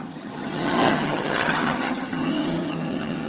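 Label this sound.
vehicle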